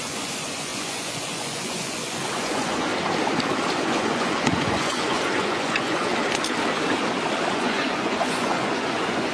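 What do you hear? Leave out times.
Eggs with bitter gourd and chillies frying in hot oil in a pan: a steady, dense sizzle with fine crackles.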